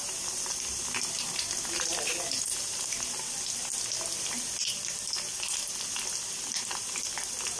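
Breaded stuffed pasta deep-frying in hot oil in an iron kadai on a low flame: a faint, steady sizzle dotted with small crackles and pops.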